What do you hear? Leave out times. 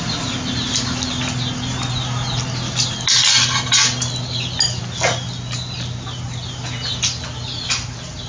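A steel fork and knife clinking against a ceramic bowl and a metal tray while a roast pig head is eaten and cut, with a handful of sharp clinks at irregular intervals.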